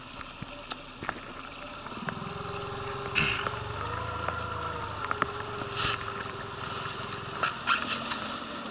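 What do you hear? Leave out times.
Outboard boat motor running at low revs, its pitch wavering.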